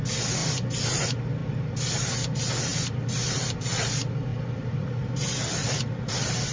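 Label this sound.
airbrush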